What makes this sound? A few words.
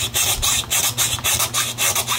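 needle file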